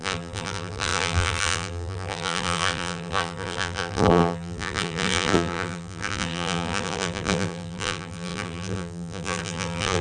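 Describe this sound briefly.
Hands handling a small plastic battery-powered desk fan and its cylindrical battery cell.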